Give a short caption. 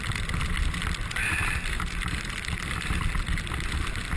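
Bicycle riding fast over a snow-covered trail: steady noise of the tyres on snow with fine rattling and clicking from the bike, and wind rumble on the microphone.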